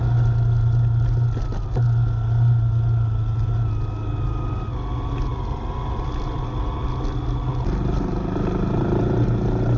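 Vehicle engine running steadily at low road speed, with a thin steady whine over it that drops a little in pitch about halfway through. There is a single knock about one and a half seconds in.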